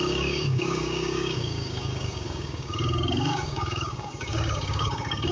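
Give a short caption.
Dirt bike engine running as the bike is ridden slowly.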